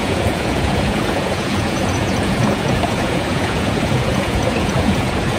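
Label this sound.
ambience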